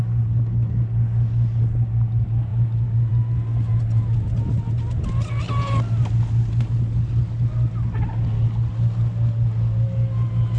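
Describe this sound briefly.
Steady low drone of a full-size motorboat's engine under way, with water and wind noise.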